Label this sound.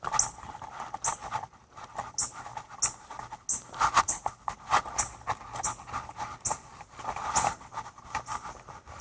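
footsteps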